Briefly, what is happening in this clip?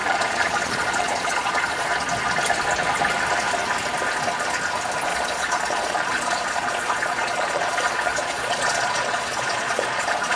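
Steady rain from a thunderstorm, falling and running off in a continuous even wash of noise.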